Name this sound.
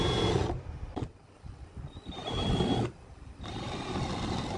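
power drill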